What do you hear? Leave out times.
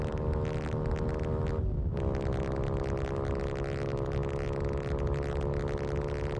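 Yamaha R125 motorcycle engine with a Malossi 180 big-bore kit, heard onboard while riding, running at a steady high pitch.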